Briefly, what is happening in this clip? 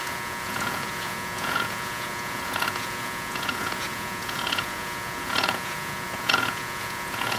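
A 1979 Triumph Spitfire 1500 differential, out of the car, turned slowly by hand and heard through its casing.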